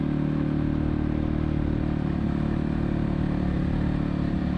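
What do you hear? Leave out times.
Motorcycle engine running steadily under way, heard from the rider's seat.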